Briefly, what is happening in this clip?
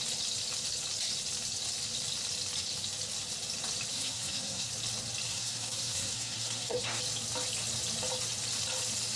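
Ginger strips sizzling in hot oil in a non-stick frying pan, stirred with a spatula.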